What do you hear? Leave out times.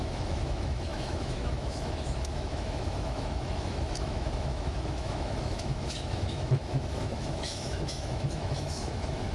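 Metro-North commuter train running on elevated track, heard from inside the passenger car as a steady loud rumble with occasional clicks.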